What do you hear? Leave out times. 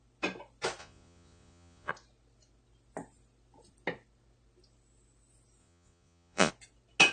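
A utensil knocking and clinking against a ceramic serving dish as pieces of potato and mutton curry are moved about: a few scattered sharp knocks.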